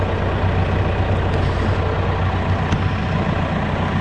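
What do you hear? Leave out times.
Kioti RX7320 tractor's diesel engine running close by, cutting in after a moment of silence.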